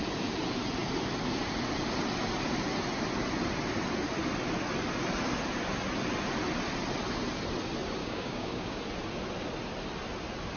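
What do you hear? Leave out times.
Glacial river rushing through a narrow rock gorge.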